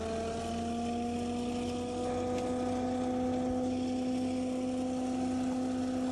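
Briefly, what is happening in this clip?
Massey Ferguson 240 tractor's three-cylinder diesel powering a tractor-mounted maize silage chopper.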